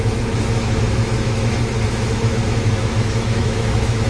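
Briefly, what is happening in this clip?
Steady low machine hum.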